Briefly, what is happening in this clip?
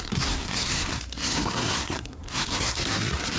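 Plastic poly mailer bags rustling and crinkling in an irregular run as a hand rummages through a bin full of them.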